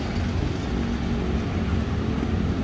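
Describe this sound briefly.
Road traffic on a multi-lane city avenue: motorcycles and cars passing in a steady stream.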